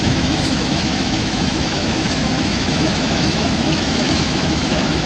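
Class 08 diesel shunter's English Electric six-cylinder diesel engine running with a steady rumble.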